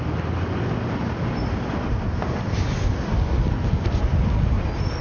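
Cummins ISL9 inline-six diesel engine of a 2011 NABI 40-SFW transit bus running, heard from the back seat inside the bus: a steady low rumble with a thin high whine above it.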